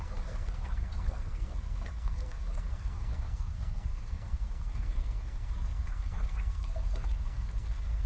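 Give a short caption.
A small river flowing, its water trickling and gurgling with many small scattered splashes and bubbles over a steady low rumble.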